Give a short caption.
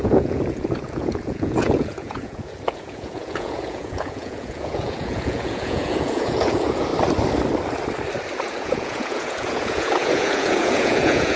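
Sea waves washing and breaking over shore rocks, with wind buffeting the microphone.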